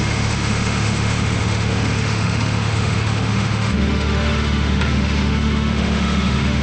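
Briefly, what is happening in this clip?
Road roller's engine running steadily as the steel drum rolls slowly forward.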